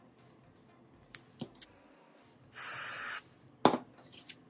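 A short spray hiss lasting under a second, followed by a sharp tap, with a few faint clicks before it.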